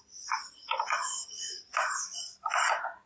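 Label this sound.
whiteboard eraser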